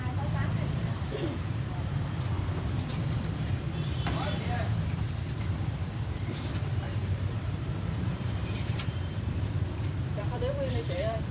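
Busy street-market background: a steady low rumble of traffic and engines, faint voices, and scattered sharp clicks and clatters from handling at a meat stall's counter.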